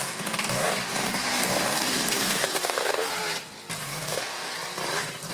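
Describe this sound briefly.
Kawasaki KX500's single-cylinder two-stroke engine revving hard as the dirt bike is ridden. The throttle is opened and shut over and over, so the pitch climbs and falls, with a few abrupt jumps in the sound.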